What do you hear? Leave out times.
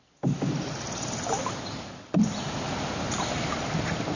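Canoe paddle strokes in calm river water.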